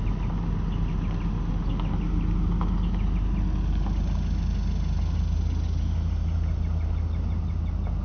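Outdoor ambience of birds chirping, with many short repeated calls, over a low steady rumble. A high buzzing hiss swells in about halfway through.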